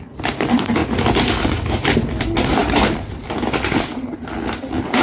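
Gift-wrapping paper on a large box rustling and crinkling as hands handle it and start to tear it open, in irregular rustles with a louder rustle near the end.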